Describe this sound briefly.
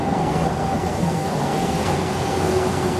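Sendai Subway 1000-series train.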